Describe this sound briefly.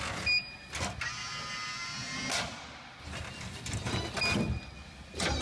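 Vending machine's electric product lift and conveyor running in stretches, with a few short beeps and about five sharp knocks and clunks as the mechanism moves and stops.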